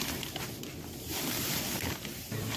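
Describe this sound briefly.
Rustling and brushing of fabric as a blanket and a sleeping bag are handled and spread out inside a nylon tent, with a few short sharp ticks.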